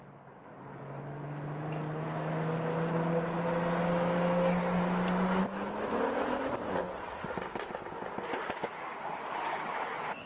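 A BMW car's engine accelerating, heard from inside the cabin. It grows louder and rises steadily in pitch for about five seconds, drops with an upshift about five and a half seconds in, then rises again briefly.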